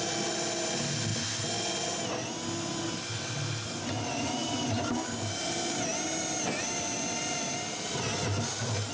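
Electric drill running steadily as it bores the mounting holes, its motor whine dipping briefly about every two seconds as the bit loads up.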